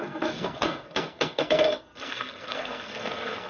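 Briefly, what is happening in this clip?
Skim milk poured from a plastic bucket into a metal pail of food scraps.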